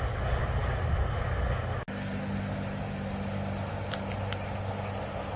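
A low, noisy rumble of wind on the microphone and a Budd RDC diesel railcar running away down the track. It cuts off sharply about two seconds in and gives way to a steady low engine hum from a distant train approaching.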